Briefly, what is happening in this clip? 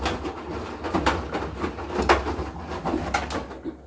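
Haier front-loading washing machine in its wash phase: wet laundry and water sloshing and tumbling in the turning drum over a low steady hum.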